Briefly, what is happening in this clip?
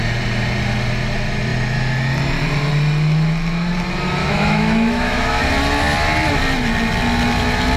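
BMW S1000R's inline-four engine under way on track, its note swinging with the throttle.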